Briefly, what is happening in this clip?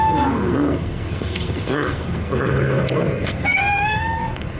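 Domestic cats play-fighting.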